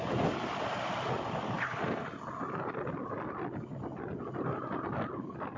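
Wind rushing over the microphone while a JCB 3DX backhoe loader's diesel engine runs and it drives along the road.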